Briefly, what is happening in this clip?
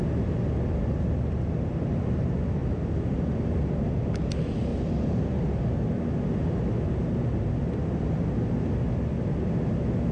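Steady low rumble inside an Airbus A320's passenger cabin in flight: the engines and the airflow over the fuselage.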